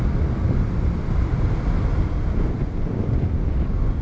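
Steady wind rush on the microphone of a motorcycle riding at road speed, with the Kawasaki Z650's parallel-twin engine running beneath it.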